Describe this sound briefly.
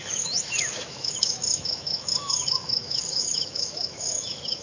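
Insects chirping in repeated rapid trains over a steady high buzz, with a few short falling whistle-like calls scattered through.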